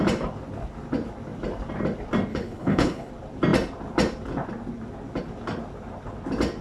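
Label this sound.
cookware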